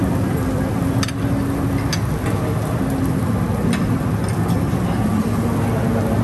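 Steady hiss of food sizzling on a teppanyaki griddle, with a few light metal clicks.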